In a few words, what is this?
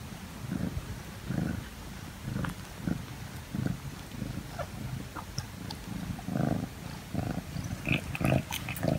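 cat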